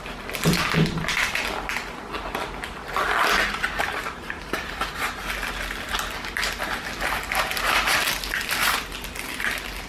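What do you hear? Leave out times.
Handling noise from folding-door hardware: small plastic and metal parts clicking and rattling in the hand, a plastic bag crinkling, and a cardboard box and metal track knocking, in scattered clicks and rustles.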